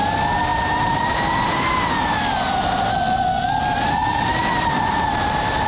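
FPV quadcopter's motors and propellers whining in flight, the pitch drifting slowly up and down with the throttle over a steady rushing noise.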